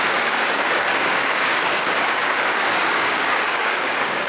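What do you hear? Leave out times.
Large audience giving a standing ovation.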